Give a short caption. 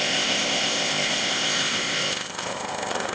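Milling machine spindle spinning a single-tooth fly cutter at high speed: a steady machine whine with several held tones.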